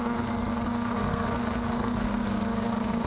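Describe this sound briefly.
Brushless motors and propellers of an MJX Bugs 3 quadcopter whining in flight, heard up close. The pitch drifts up and down with the throttle.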